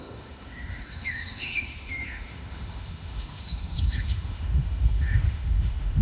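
Songbirds singing in short, high trills and chirping phrases, over a low rumble that grows louder in the second half. Two sharp clicks right at the start.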